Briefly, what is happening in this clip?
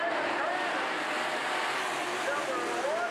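A pack of dirt-track Sport Modified race cars running at speed, with many engines overlapping, each rising and falling in pitch as the cars throttle through the turns. The sound is loud and continuous.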